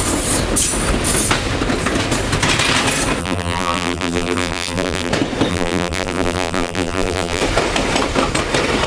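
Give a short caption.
A moving train's wheels run on the rails with a steady rumble and clatter, with many sharp clicks scattered throughout.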